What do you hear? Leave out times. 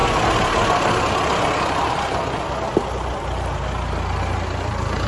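1948 David Brown Cropmaster tractor's four-cylinder engine running on TVO, fading in and running steadily.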